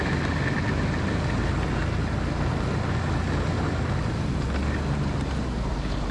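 Snowmobile engine running steadily: a low, even drone.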